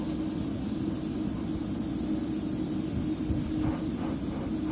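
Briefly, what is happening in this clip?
Airbrush rig running steadily: a constant hum with a high hiss of air and thinned paint misting from the airbrush.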